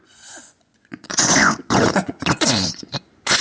Sound effects > Human sounds and actions
Jelly Sucked Up a Metal Straw (Long)
Cola-flavoured jelly sucked up a metal straw, making a bizarre sound.
gelatin, jello, jelly, metal, pd, pudding, slime